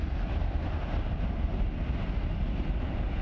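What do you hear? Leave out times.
Boeing 737-500's CFM56-3 turbofan engines spooling up for takeoff.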